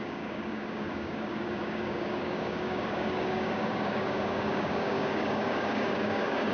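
Diesel engines of heavy-haulage prime movers and pusher trucks pulling an oversize load, a steady drone growing gradually louder as they approach.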